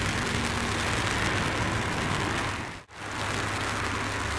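Steady rain falling on grass and trees, an even hiss that cuts out for a split second about three seconds in and then resumes.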